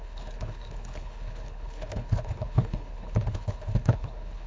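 Typing on a computer keyboard: a run of key clicks, sparse at first and quicker from about two seconds in.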